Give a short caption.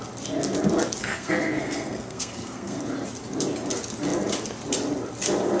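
Five-week-old border collie puppies play-fighting.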